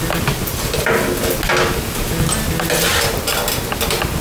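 Wooden spatula stirring and tossing fried rice in a wok, with irregular light knocks and scrapes against the pan, roughly one every second.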